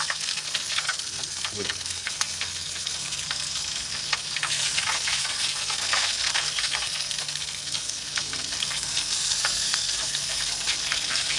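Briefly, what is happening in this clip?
Propane gas grill sizzling and crackling as fat and juices drip from two rotisserie turkey breasts into the hot drip pan, with a low steady hum underneath.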